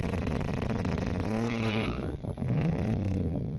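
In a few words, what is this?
car engine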